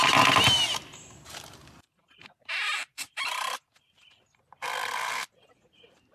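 A cordless drill running at speed with a steady whine ends in a short loud rattle about half a second in, fastening a siding board. Faint short scraping noises follow around two and a half and four and a half seconds in.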